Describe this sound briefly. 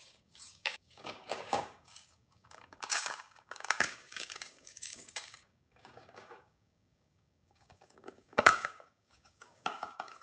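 Small plastic containers being handled, opened, tapped and shaken to empty glitter and sequins onto slime: irregular bursts of clicks, knocks and rattling with short silent pauses between.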